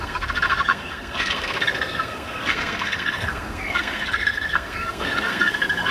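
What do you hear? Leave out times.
A crested penguin colony calling.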